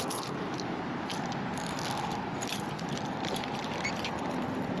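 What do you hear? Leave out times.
Steady hum of road traffic.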